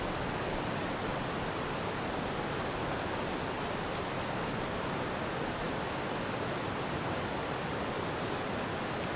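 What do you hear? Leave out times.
Steady, even rush of a creek's whitewater rapids pouring over rock.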